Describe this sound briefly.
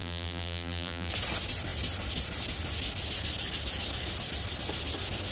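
Steady sanding of a plastic headlight lens with 400-grit sandpaper, stripping old clear coat that comes off easily.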